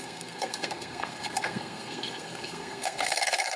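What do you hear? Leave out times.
Sharp metallic clicks and knocks as an analog electric meter is pushed into its socket and fastened.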